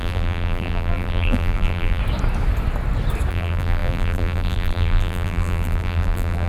Huangpu District, Shanghai - in the park
walking in the park, Binaural recording, Zoom H6+ Soundman OKM II